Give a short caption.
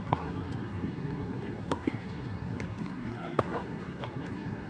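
Outdoor tennis-court ambience: faint, indistinct talk with scattered sharp knocks of tennis balls being struck and bouncing, at irregular intervals.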